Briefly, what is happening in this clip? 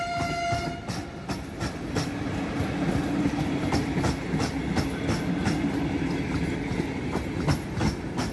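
Passenger coaches of an electric-hauled train rolling past at speed.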